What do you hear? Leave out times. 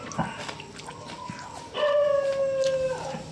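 A dog whining.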